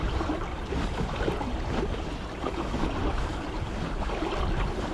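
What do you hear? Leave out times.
Steady rush of the River North Esk's running water, with a low rumble from wind on the microphone.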